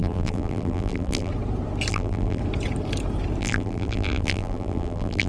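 Close-up chewing and biting of a poke bowl (salmon, cucumber, rice) eaten with chopsticks: scattered wet mouth clicks and squishes.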